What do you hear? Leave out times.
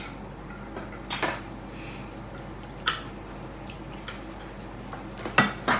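Tableware clatter at a meal: forks and mussel shells clinking against plates and dishes in scattered sharp knocks.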